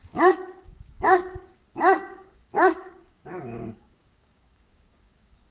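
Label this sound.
dog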